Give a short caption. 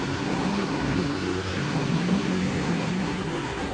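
Corded jigsaw running steadily, its blade cutting through the sheet-metal roof of a car to open a hole for a sunroof.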